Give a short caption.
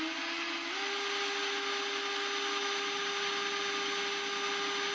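Cordless drill with a small bit drilling a pilot hole through the shade's rail.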